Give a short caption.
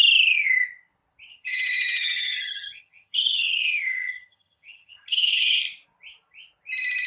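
Asian pied starling (jalak suren) singing.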